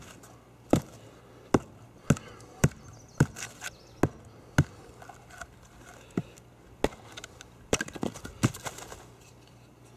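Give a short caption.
Terava Skrama heavy carbon-steel knife being batoned down through a block of wood.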